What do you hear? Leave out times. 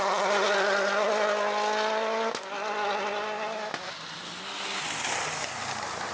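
Rally car engine at full throttle as a Citroën DS3 WRC passes, its pitch climbing and dropping through quick gear changes.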